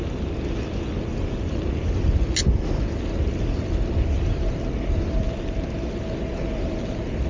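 Steady low rumble of wind on an action camera's microphone while cycling, with a short high-pitched chirp about two and a half seconds in and a faint steady hum from about halfway on.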